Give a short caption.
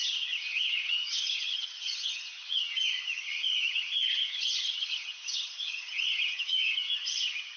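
Small birds chirping: a dense chorus of short, high chirps and twitters overlapping one another.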